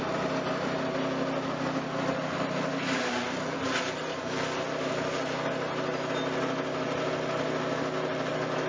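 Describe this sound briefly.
Small engine running a six-blade grass chopper steadily as fodder grass is fed in and cut, with a few short bursts of chopping noise as stalks go through the blades.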